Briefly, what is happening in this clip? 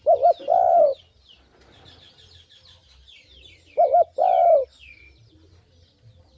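A spotted dove cooing.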